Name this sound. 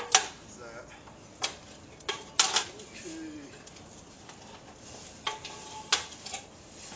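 ladder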